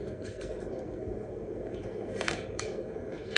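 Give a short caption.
Tarot cards being handled and laid down on a table.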